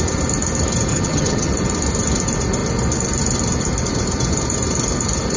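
Electric potter's wheels spinning steadily under wet clay: an even mechanical whirr with a fine, fast rattle.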